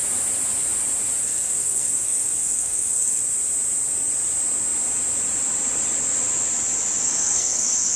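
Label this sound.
insects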